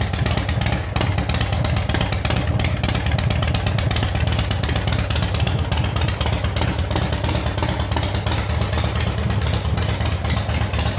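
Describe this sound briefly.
Big Dog custom chopper's V-twin motorcycle engine idling steadily through its chrome exhaust pipes, a deep, even rumble.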